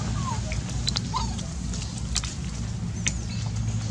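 Macaques giving a few short, wavering squeaks in the first second and a half, with a couple of sharp clicks later, over a steady low hum.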